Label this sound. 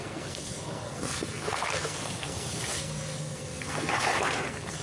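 water splashing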